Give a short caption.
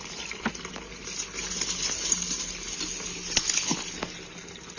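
Leaves rustling with irregular sharp snaps and clicks as brinjals and tomatoes are picked by hand off the plants.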